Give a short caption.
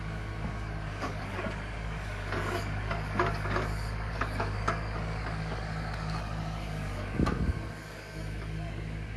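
Compact tractor engine running steadily while its rear-mounted backhoe digs into dirt and roots.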